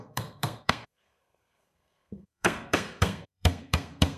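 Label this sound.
hammer and drill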